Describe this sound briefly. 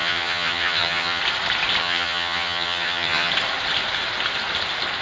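Chilli-and-turmeric-coated chicken pieces deep-frying in hot oil in an aluminium kadai: a steady sizzle with many fine crackles, as the pieces have just gone into the hot oil.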